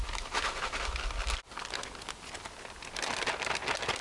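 Plastic cooking bag of a freeze-dried trail meal, just filled with water and sealed, crinkling and crackling in quick bursts as it is handled, over a low rumble that stops about one and a half seconds in.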